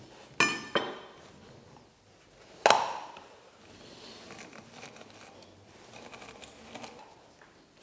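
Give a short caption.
A knife cuts a lemon on a wooden chopping board.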